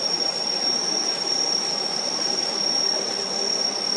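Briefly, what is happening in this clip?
Crickets trilling in one steady, unbroken high-pitched chorus, with a fainter rapid pulsing of other insects above it.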